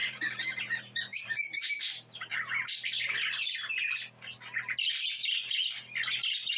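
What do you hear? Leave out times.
Many parrots squawking and chirping at once: a dense, unbroken chorus of high-pitched calls over a steady low hum.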